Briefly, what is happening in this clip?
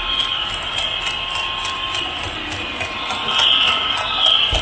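Model railway spoil train of loaded hopper wagons running along its track, heard from on board, with a steady rapid ticking of wheels on the rails.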